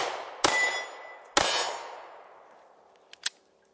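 Three pistol shots from a CZ P10S, at the start, about half a second later and a second after that, each followed by the long ring of a steel plate target being hit. Near the end comes a single short click.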